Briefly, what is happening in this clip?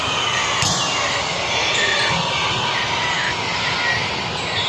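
Echoing din of a busy sports hall: many overlapping voices talking and calling out, with a few short knocks of balls being hit or bounced.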